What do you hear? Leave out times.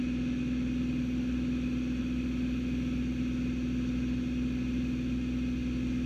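Engine and propeller of a single-engine light airplane running steadily, heard from inside the cockpit: one strong, unchanging hum.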